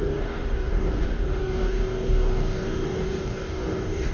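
A vehicle engine running close by, a steady hum over the low rumble of street noise.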